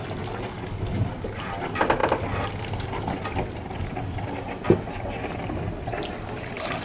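Water lapping in a marina over a low, steady rumble, with a short distant call a little over one and a half seconds in and a single sharp knock about four and a half seconds in.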